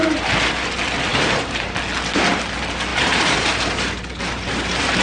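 Rustling and crinkling as a soft garment and its wrapping are handled, with a sharper crackle about two and a half seconds in.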